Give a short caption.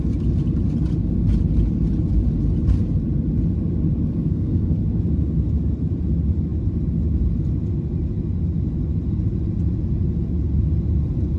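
Steady low rumble of a Boeing 737-700 heard inside the passenger cabin, the sound of its CFM56-7B jet engines running.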